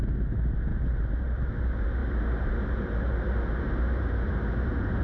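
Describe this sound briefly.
Car wash dryer blowers pushing high-powered air over the car's hood: a loud, steady rush of air with deep wind buffeting on the microphone.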